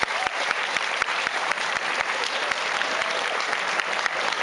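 A lecture-hall audience of students applauding: dense, steady clapping from many hands.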